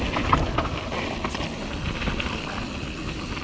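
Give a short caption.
Mountain bike being ridden fast down dirt singletrack: knobby tyres rolling and crunching over the trail, with the bike rattling and knocking over bumps and rushing wind noise on the camera.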